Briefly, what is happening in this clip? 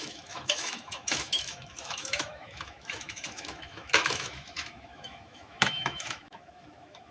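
Irregular clicks and light metallic knocks from handling a Sony Xplod car stereo head unit: its metal chassis being shifted and turned and its volume control being tried.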